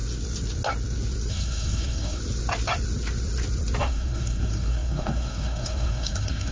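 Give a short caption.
Butter sizzling in a nonstick frying pan with slices of bread frying in it.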